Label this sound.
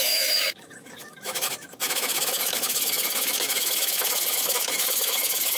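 power tool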